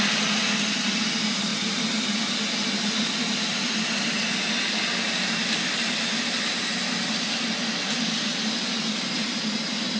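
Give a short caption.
Neato robot vacuum cleaner running: a steady motor hum with a hiss above it, swelling slightly at times as it moves and turns.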